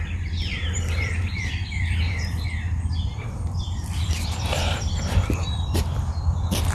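A songbird singing a run of about six repeated falling whistled notes in the first half, over a steady low outdoor rumble. In the second half a few sharp clicks and footsteps on dirt.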